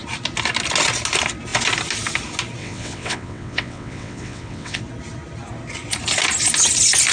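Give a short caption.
A clear plastic vacuum bag rustling and crinkling as it is handled, with scattered clicks and taps of small plastic pieces set down on a table, over a steady low hum.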